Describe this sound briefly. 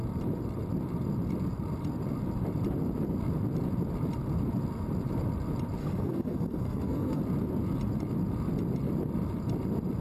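Wind noise and road rumble on a bicycle's handlebar-mounted GoPro Hero 2 while riding on asphalt.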